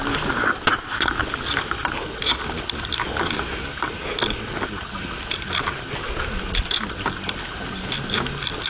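Several people's footsteps scuffing along a driveway, with scattered sharp clicks, the loudest about half a second and a second in, over a steady high-pitched chorus of night insects.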